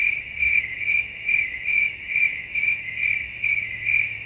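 Crickets chirping: a steady high trill that pulses about twice a second.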